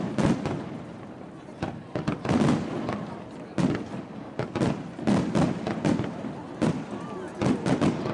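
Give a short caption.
Aerial fireworks display: shells bursting in a rapid, continuous barrage of sharp bangs and crackles.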